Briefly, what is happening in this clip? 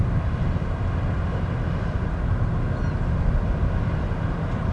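A ship's engine droning steadily across the water, under a low rumble that swells and eases in gusts.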